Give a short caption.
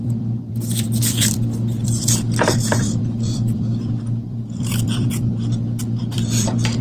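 Hand scissors cutting through folded paper: a series of short snips with paper rustling between them.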